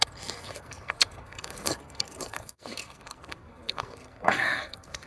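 Close-up eating sounds: a person biting and chewing chicken, with scattered small clicks and a short rush of noise near the end.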